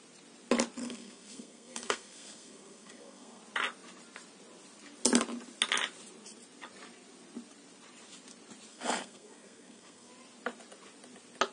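Several irregular, sharp clinks and knocks of small hard objects, spaced a second or more apart, over a faint steady background hiss.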